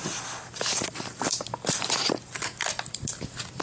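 Irregular clicks and knocks of close handling, as the small plastic and metal parts of a Beyblade spinning top are picked up and moved about. The clicks come thickly from about a second in.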